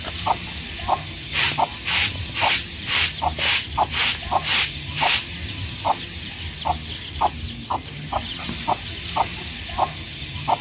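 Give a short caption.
Chickens clucking faintly in the background, with short clucks repeating irregularly throughout.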